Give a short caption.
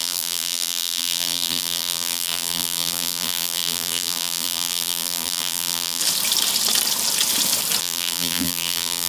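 A split sea fish frying in hot oil in a wok: a steady sizzle full of fine spitting crackles.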